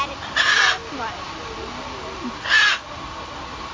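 A parrot squawking twice: a harsh call about half a second in and a louder, shorter one near three seconds in.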